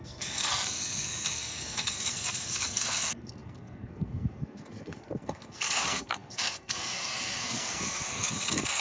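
Aerosol can of brake cleaner spraying, a hissing jet in two long bursts with a pause between, washing out a compressor's oil safety fitting. A few low knocks of handling fall in the pause.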